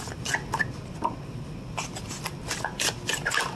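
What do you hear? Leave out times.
A deck of tarot cards being shuffled by hand, overhand.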